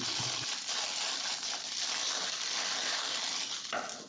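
Clear plastic bag crinkling as it is handled and pulled open around a bundled charger cord and clamps, with a few small clicks; it dies down near the end.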